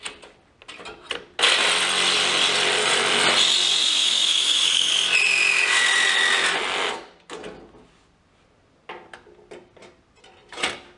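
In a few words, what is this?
angle grinder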